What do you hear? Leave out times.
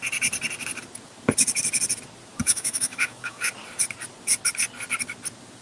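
A pencil scratching across paper laid on an inked acrylic plate, drawing a trace monoprint.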